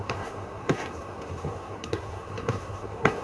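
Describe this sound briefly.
Steady hum of an induction cooktop and its cooling fan, with scattered irregular clicks and taps of a plastic spatula against a rectangular egg pan as egg is pushed and folded.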